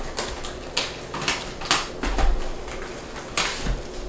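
Trading cards being handled and flipped through, their edges sliding and snapping against each other in a series of irregular short clicks and swishes.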